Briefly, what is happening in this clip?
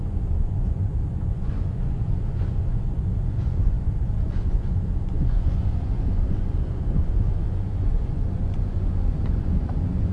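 Car driving downhill, heard from inside the cabin: a steady low rumble of engine and tyre noise.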